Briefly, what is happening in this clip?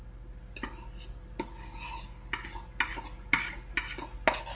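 Metal spoon stirring and scraping in a stainless steel pot as meat is mixed into the rice.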